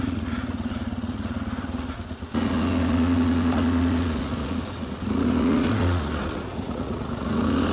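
A big trail motorcycle's engine runs steadily at low revs. Its revs rise briefly a little past halfway and again near the end, and there is a sharp click about two seconds in.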